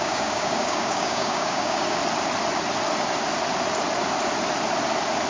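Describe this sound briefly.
River water rushing over a low weir, a steady, unbroken rushing noise.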